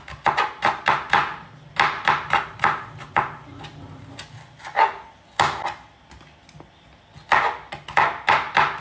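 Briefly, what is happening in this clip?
A kitchen knife dicing bell peppers on a cutting board.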